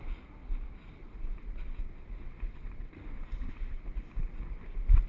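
Low, uneven rumble of wind and handling noise on a body-worn GoPro's microphone, with one sharp thump about five seconds in.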